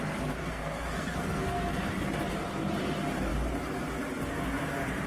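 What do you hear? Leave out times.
Model train running on the layout's track: a steady mechanical running noise with a faint hum.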